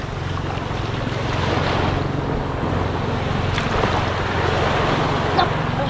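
Small waves washing onto a sandy shore, with wind buffeting the microphone and a steady low drone underneath.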